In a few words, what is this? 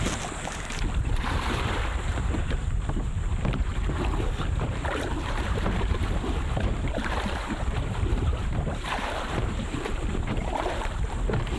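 wind and water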